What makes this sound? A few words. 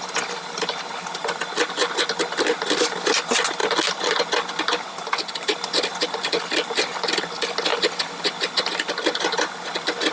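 rasp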